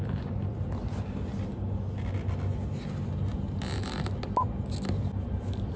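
Hands handling a black grained-leather waist bag and its woven strap: faint rubbing and scratching over a low steady hum, with a rustle and then one sharp click a little under four and a half seconds in.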